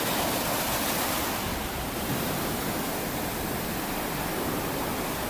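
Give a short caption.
Small sea waves breaking and washing up over a shingle beach.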